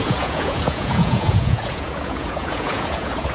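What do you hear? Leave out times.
River water splashing and sloshing around crocodiles feeding in the shallows.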